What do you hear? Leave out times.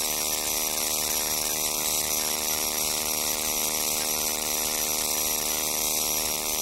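Steady electrical mains hum with a faint hiss in the audio of a sewer inspection camera system.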